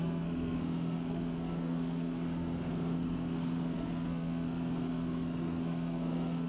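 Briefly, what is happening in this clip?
Cessna 150's Continental O-200 four-cylinder engine and propeller droning steadily in flight, heard from inside the small cockpit.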